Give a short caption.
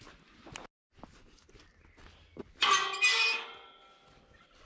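Galvanised steel field gate being unlatched and swung.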